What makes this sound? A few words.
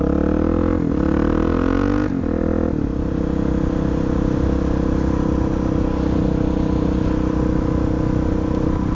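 motorcycle engine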